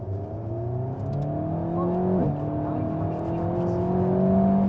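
The Alpine A110 S's 1.8-litre turbocharged four-cylinder engine accelerating, heard from inside the cabin. Its pitch climbs, drops abruptly as the automatic gearbox shifts up about two seconds in, then climbs again through the next gear.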